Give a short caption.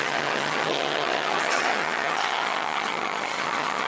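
Live ice hockey game sound in a rink.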